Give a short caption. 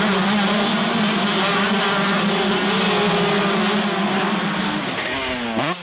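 A pack of two-stroke motocross bikes racing, many engines at high revs at once.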